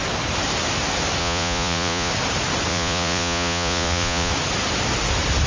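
Steady rushing of a forest stream's flowing water, with a couple of low bumps near the end.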